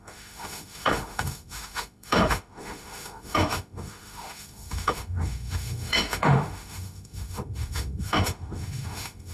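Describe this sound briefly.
Hand mixing a mash of boiled potato, grated cheese and chopped vegetables in a glass bowl.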